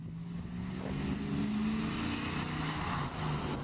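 Ford SN95 Mustang GT's V8 running as the car drives along the street. The engine sound fades in at the start and then holds steady, with a slight dip near the end.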